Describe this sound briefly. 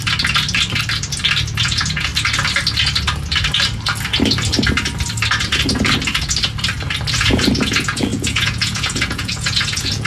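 Rice-coated chicken feet frying in hot oil in a wok: sizzling and spitting.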